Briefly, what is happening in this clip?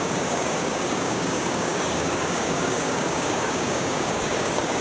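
Canyon stream rushing over rocks: a steady, even hiss of flowing water.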